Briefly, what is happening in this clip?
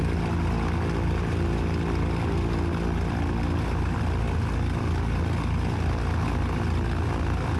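Both engines of a Cessna 310R light twin, air-cooled flat-six Continentals, running steadily with the propellers turning, a loud low throbbing.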